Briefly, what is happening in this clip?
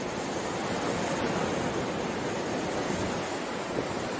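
Sea surf breaking and washing over a rocky shore.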